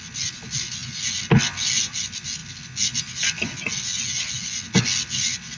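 Computer mouse being moved and clicked on a desk: a light rubbing with a few knocks and clicks, the loudest about one and a half seconds in and two more later.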